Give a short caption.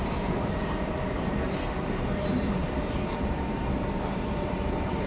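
Cabin noise inside a Cercanías commuter electric train on the move: a steady rumble of wheels and running gear on the track, with a faint whine that slowly drops in pitch as the train slows on its approach to a station.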